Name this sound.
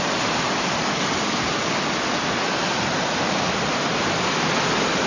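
ocean surf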